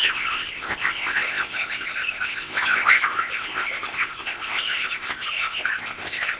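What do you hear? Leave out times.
A flock of month-old broiler chickens calling all at once, a steady chatter of many short, overlapping clucks and peeps.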